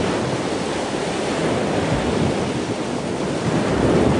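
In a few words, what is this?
ocean waves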